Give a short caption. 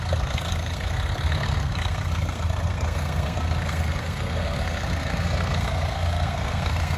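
Ford sedan's engine running at low revs as the car creeps slowly over uneven ground, a steady low hum.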